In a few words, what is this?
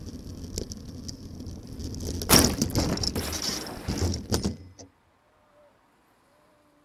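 crash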